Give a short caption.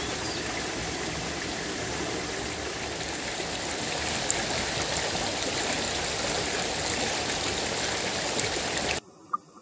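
Steady rush of a small mountain creek flowing over rocks.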